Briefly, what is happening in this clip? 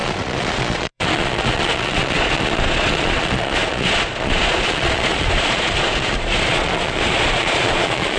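Heavy thunderstorm rain pouring down, with wind buffeting the microphone.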